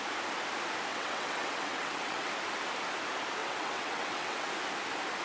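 Whitewater river rapid rushing over rock ledges and a small drop: a steady, unbroken rush of turbulent water.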